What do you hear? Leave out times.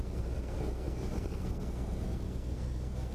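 Single piston engine and propeller of a 1960s four-seat light airplane droning loudly, heard from inside the cabin through final approach and the landing roll.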